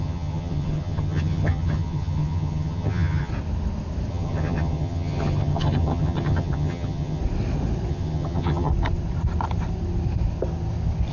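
Small clicks and taps of a plastic battery-pack housing and small screws being handled and fitted into a wooden rifle stock, coming more often in the second half. A steady high insect drone runs underneath.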